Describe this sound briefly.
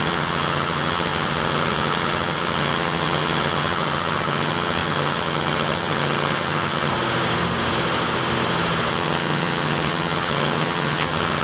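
Volvo EC210B crawler excavator's diesel engine running steadily.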